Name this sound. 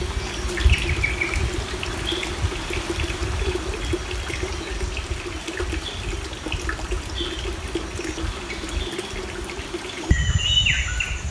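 bird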